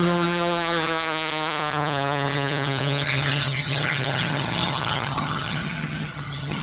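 Aerobatic biplane's piston engine and propeller passing close, loud, the pitch falling steadily as it goes by, then settling into a lower, steadier drone as it draws away.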